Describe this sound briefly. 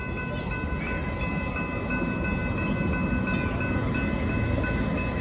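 Railroad grade-crossing bell ringing steadily while the Redlands Arrow passenger train, a Stadler FLIRT diesel multiple unit, approaches.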